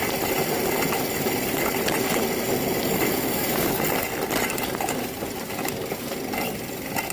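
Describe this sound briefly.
Bicycle rolling over rough, patched asphalt, heard from a camera mounted on the bike: a steady rush of tyre and wind noise with frequent rattling clicks and knocks as it goes over bumps.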